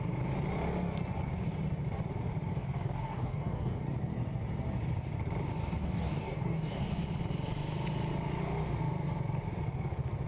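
Motorcycle engine running at low speed with a steady, even pulsing beat as the bike rolls slowly over a rough dirt lane.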